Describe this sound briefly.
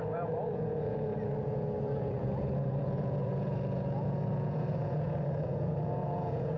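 Several dirt-track race car engines running steadily at low revs, their pitches drifting slowly up and down as the cars idle and circle.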